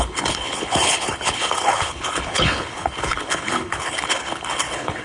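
Close handling noise of a black fabric item with straps: soft rustling and scattered small clicks, with one sharp click about two and a half seconds in. A voice comes in near the end.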